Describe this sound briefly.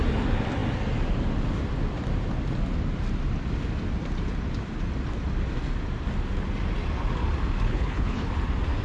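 Steady outdoor street ambience: a low rumble of distant road traffic with an even background hiss.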